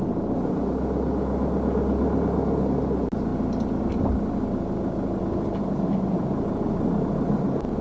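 Converted van's engine running steadily with road noise while on the move, with a brief break about three seconds in.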